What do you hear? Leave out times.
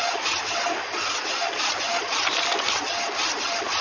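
Small UV flatbed printer running a print job.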